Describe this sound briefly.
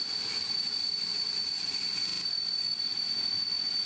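Passenger coaches rolling past on the rails with a dense wheel clatter and rumble.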